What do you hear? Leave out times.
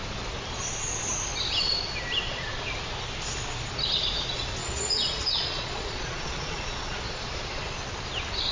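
Outdoor nature ambience: birds chirping and calling in short, scattered notes over a steady background hiss.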